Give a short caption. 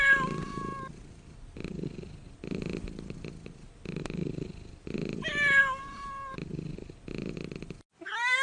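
Domestic cats meowing: a string of separate meows of varying pitch, most short and arching.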